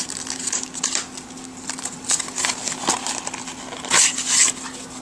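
Cardboard software packaging being handled and opened: two sharp clicks about a second in, then soft scraping and rustling of card and paper.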